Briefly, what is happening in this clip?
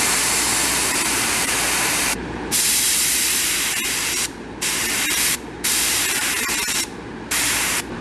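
Paint and clear coat spraying onto a wooden lure: many short hissing bursts.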